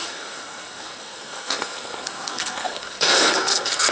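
A quiet stretch with two sharp clicks, then, near the end, a rustling, scuffing burst of steps through deep snow.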